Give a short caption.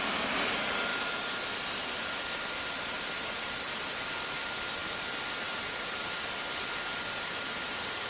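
Home-made kerosene-fuelled gas turbine (centrifugal compressor, axial-flow turbine) running at speed: a loud, steady rushing jet noise with a thin high turbine whine.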